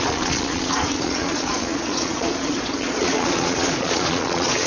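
Steady rush of water from a pool's return jet spraying into the pool, with a low steady hum beneath it and a few light splashes and laps of water.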